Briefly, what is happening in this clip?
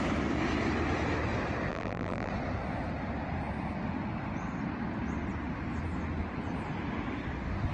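British Airways Boeing 787-9 with Rolls-Royce Trent 1000 engines on final approach, passing low overhead.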